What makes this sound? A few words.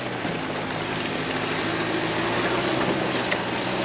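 SUV engine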